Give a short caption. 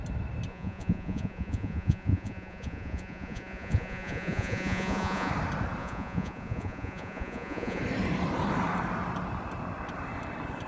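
Car engine idling, its low rumble heard from inside the parked car.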